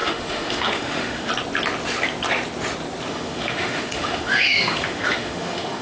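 A Yorkshire terrier puppy lapping water from a plastic bowl: quick, irregular wet laps and small splashes, several a second. A brief, slightly louder sound comes about four and a half seconds in.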